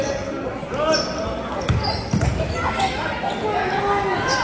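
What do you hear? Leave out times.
Basketball game in a gymnasium: a ball bouncing on the hardwood floor and players' footfalls amid the steady talk of spectators.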